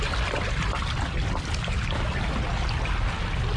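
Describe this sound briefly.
Harbour water lapping against a rocky shoreline, with a steady low rumble underneath.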